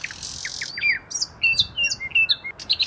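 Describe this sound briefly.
Small birds chirping and twittering.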